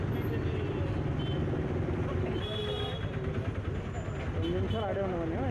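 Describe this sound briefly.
Street traffic: vehicle engines running steadily, with indistinct voices of people close by.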